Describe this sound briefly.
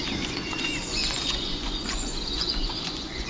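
Bird chirps and short whistled calls over a steady low rumble, as in a nature ambience track.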